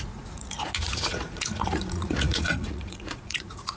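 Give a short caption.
Close-miked eating: a person chewing and biting mouthfuls of whipped cream and fresh berries, with dense wet mouth clicks and small crunches.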